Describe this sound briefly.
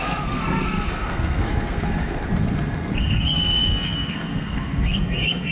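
Distant voices calling out across an open cricket ground in long, drawn-out shouts.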